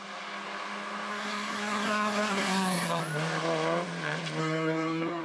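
Historic rally car at high revs, getting louder as it approaches. The engine pitch drops about halfway through as it passes close by, with a brief tyre squeal. The sound falls away near the end.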